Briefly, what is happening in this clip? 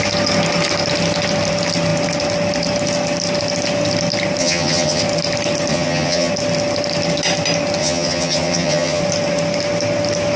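Hot oil sizzling and crackling steadily as breadcrumb-coated potato and chicken balls shallow-fry in a pan.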